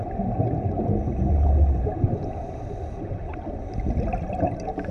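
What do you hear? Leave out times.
Scuba breathing heard underwater.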